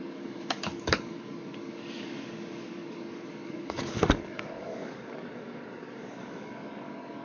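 Handling clicks and knocks from a handheld thermal camera multimeter being worked on: a few sharp clicks about half a second in, and a louder cluster of clicks and knocks around three and a half seconds in, over a faint steady hum.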